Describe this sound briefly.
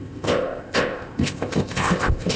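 Steel strips and metal pieces clanking and clattering as they are handled in a workshop, with a series of sharp metallic knocks.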